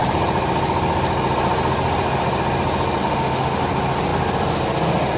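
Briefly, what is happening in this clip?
Hydraulic power unit of a vertical clothes baler running with a steady hum.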